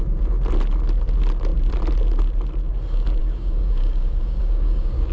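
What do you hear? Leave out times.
Wind buffeting a bicycle's handlebar-mounted camera microphone during riding.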